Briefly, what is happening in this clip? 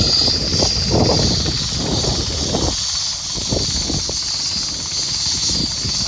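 Steady hiss of a gas-engine air compressor pumping air through a hose into a tire, with irregular low rumbles of wind buffeting the microphone.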